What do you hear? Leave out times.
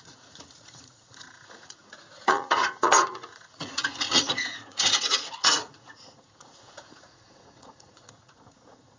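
A metal poker clanking and scraping against a metal wood stove and its door as the fire is stoked, in irregular clusters of clatter with pauses between.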